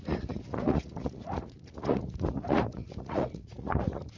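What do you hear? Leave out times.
Handling noise from a phone carried and covered while someone moves: a long run of irregular knocks, rubs and rustles on the microphone.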